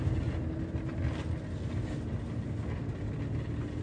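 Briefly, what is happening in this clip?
Motorhome engine and drivetrain heard from inside the cab while driving slowly, a steady low rumble with a faint held tone above it.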